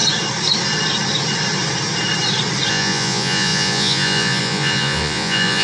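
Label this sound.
birds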